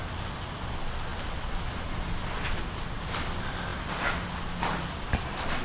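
A few soft, irregular footsteps on a dirt floor strewn with straw, over a low steady rumble.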